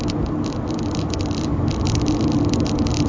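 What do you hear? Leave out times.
A car driving on a two-lane back road, heard from inside the cabin: a steady hum of engine and tyre noise.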